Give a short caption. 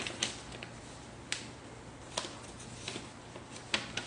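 Paper instruction manual being leafed through: irregular crisp rustles and flicks of pages being turned.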